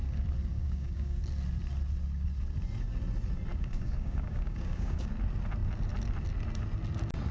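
Car driving, heard from inside the cabin: a steady low rumble of engine and road noise, which breaks off for a moment near the end.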